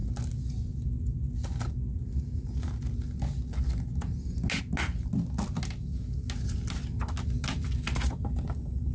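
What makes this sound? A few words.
plastic wrap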